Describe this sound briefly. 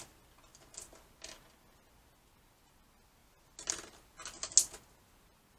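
Wooden colored pencils clicking and clattering against one another as they are sorted through and picked from a pile on a desk. The clicks come in a few short clusters.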